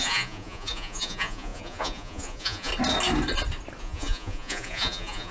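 Two short animal cries, one at the very start and one about two and a half seconds in, lasting about half a second and bending in pitch, over scattered knocks and rustling.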